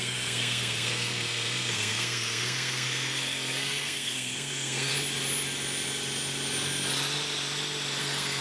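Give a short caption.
Case pulling tractor's diesel engine running hard under load as it drags the weight sled, with a high turbo whistle over the engine note.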